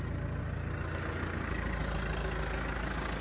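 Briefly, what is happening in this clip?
A large engine starting and running at a steady idle, heavy and low. It is the engine of the machine started up to hoist the gearbox into the tank.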